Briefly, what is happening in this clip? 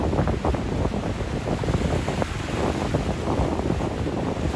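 Choppy waves surging and splashing against a pier breakwall, mixed with strong wind buffeting the microphone in a steady, rumbling rush.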